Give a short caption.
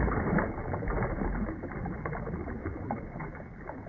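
Shallow water splashing and sloshing around a man's hands and a white sturgeon's tail as the fish is let go.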